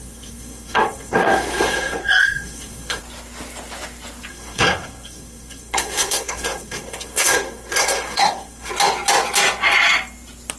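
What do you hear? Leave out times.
Metal parts of a wood lathe being handled as a pen mandrel is taken off: irregular clanks, taps and scrapes.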